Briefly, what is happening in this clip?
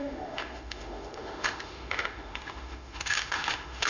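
Hard plastic clicks and knocks as Makita battery packs and the impact driver are handled in and against their plastic carrying case. It is an irregular string of sharp clicks.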